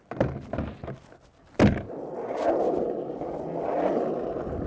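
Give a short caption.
Skateboard handled with a couple of light knocks.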